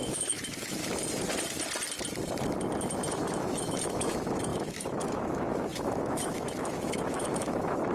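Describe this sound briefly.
Mountain bike riding fast down a rough dirt singletrack: tyres rolling over dirt and rock, the bike rattling and knocking over the bumps, with steady rushing noise from wind over the microphone.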